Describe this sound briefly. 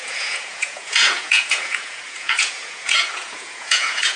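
Close-up eating sounds of a person sucking and chewing soy sauce-marinated raw stone crab from the shell: irregular short wet smacks and clicks.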